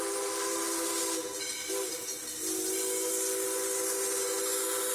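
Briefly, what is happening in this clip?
A steam locomotive's chime whistle, on ALCo-built 2-8-2 Mikado #40, sounds long, long, short, long: the signal sounded for a grade crossing.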